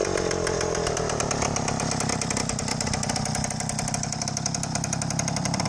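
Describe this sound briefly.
Yamaha YG5T Trailmaster's small two-stroke single running.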